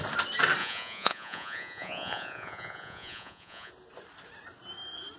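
A door being opened by its knob: the latch and knob click and knock, then the door gives a rising-and-falling creak for about a second and a half as it swings open.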